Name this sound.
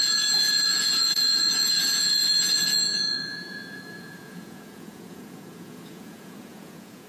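altar bell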